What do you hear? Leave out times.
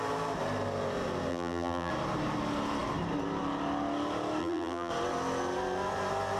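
Race car engine heard from inside the cockpit at racing speed.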